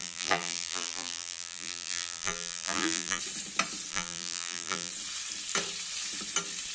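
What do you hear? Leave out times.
Chopped bacon frying in oil in a pan, sizzling steadily as it is crisped, while a spatula stirs and scrapes it around the pan with irregular clicks and scrapes.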